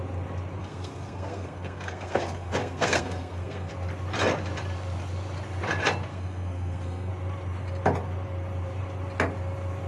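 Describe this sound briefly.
Hydraulic excavator's diesel engine running with a steady low hum while it works.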